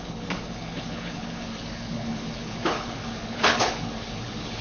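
Steady background hum of a working kitchen, broken by a few sharp clatters of kitchenware. The loudest is a quick double knock near four seconds in.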